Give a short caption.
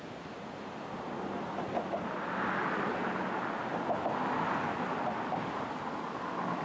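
An Amtrak Pacific Surfliner train approaching behind a Siemens Charger diesel locomotive, heard through steady wind and ocean surf.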